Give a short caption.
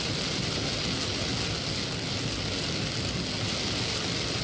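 Heavy rain beating on the car's roof and windscreen, heard from inside the moving car, with its road noise underneath.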